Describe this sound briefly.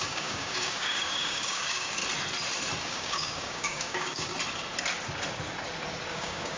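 Jar-capping and conveyor line of a chocolate-spread filling machine running: a continuous clatter of glass jars and metal parts with hiss and many small clicks.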